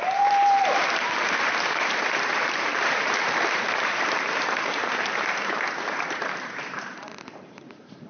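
Audience applauding a graduate whose name has just been called, with one short whoop just after the clapping begins; the applause tails off near the end.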